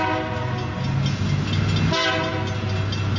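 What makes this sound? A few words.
train horn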